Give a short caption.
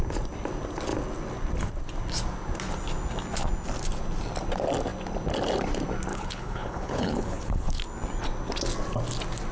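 Close-miked biting and chewing of a pan-fried, sesame-topped flatbread stuffed with greens: many short crunchy, crackly bites and mouth sounds.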